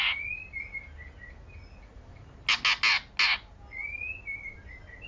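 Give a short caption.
White-rumped shama calling.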